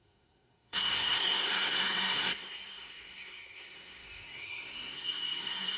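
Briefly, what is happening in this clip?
Small hand-held rotary tool with a thin abrasive disc running at high speed and grinding, a steady whine with gritty noise.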